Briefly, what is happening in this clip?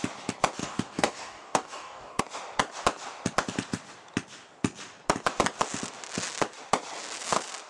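Consumer firework cakes firing in quick succession: a rapid string of sharp bangs as the shots launch and burst, over a steady hiss.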